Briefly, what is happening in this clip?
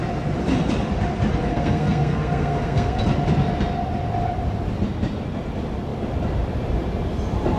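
JR Kyushu 787-series electric express train running past at close range, its wheels clattering over the rail joints.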